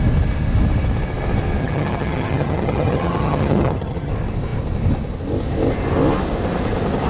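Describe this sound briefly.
A pack of classic 50 cc two-stroke mopeds running together at speed.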